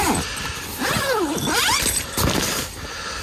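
A dog whining in a few high calls that slide down and back up, while the tent's zippered door is worked open, with a short sharp noise about two seconds in.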